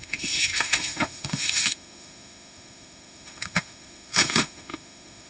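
Paper CD booklet rustling as it is handled and closed, then a plastic CD jewel case clicking shut, with a loud sharp double click about four seconds in.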